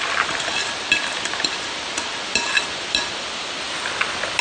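Chopped coriander being scraped by hand off a plate into a bowl of minced meat, with a few light ticks and taps, then one sharp clatter of a dish near the end.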